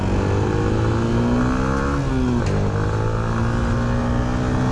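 Motorcycle engine accelerating, its pitch rising, dropping suddenly a little over two seconds in at a gear change, then climbing again, over a steady low wind rumble.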